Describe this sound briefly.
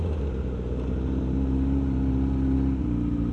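Yamaha R6 sport bike's inline-four running at low revs while riding slowly, its engine note shifting in pitch a few times.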